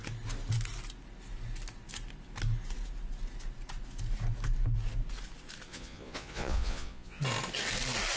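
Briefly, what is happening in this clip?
Trading cards being handled and sorted by hand on a table: scattered light clicks and flicks of card edges.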